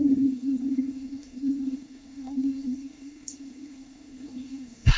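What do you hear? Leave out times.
A person blowing hard on campfire embers to fan the flames.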